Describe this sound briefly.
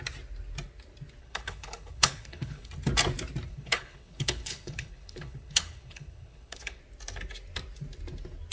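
Plastic pry tool working along the seam of an HP 15t laptop's bottom case, the case's plastic clips clicking and snapping loose irregularly.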